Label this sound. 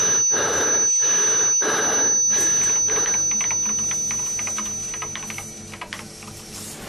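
panting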